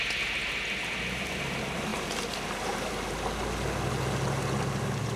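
Range Rover P38's 4.6 V8 engine running steadily as the vehicle drives through mud and water, with a rushing hiss of water and mud from the tyres. The engine grows louder about four seconds in.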